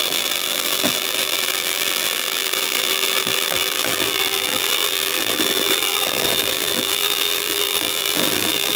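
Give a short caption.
A few sharp knocks.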